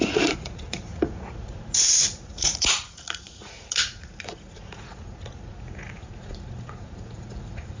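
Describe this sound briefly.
Aluminium soda can being handled and opened.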